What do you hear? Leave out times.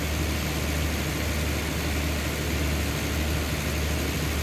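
Steady low drone of the express train's diesel engine running.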